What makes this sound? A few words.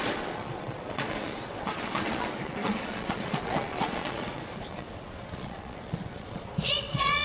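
shoe squeak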